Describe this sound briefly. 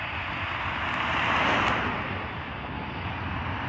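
Jet airliner's engines rumbling steadily across the airfield, with cars passing close by on the road.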